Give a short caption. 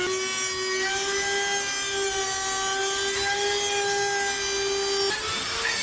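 A corded Dremel-type rotary tool running at high speed while it cuts through a dryer's plastic blower wheel around the hub, to break the stuck wheel off the motor shaft. It makes a steady high-pitched motor whine that dips slightly in pitch now and then as the bit bites into the plastic.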